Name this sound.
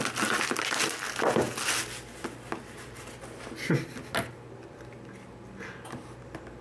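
plastic wrap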